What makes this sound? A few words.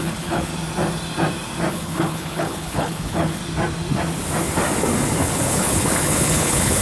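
steam train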